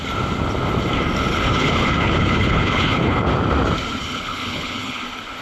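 Skis hissing over snow on a downhill run, with wind rushing on the microphone; the noise builds over about two seconds and cuts off sharply a little after three and a half seconds in.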